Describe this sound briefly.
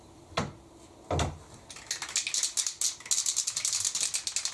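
Paint being sprayed onto a quad-bike frame during its restoration: two knocks.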